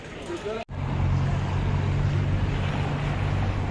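Distant voices, then, after an abrupt cut about a second in, a louder steady low hum of an engine running nearby.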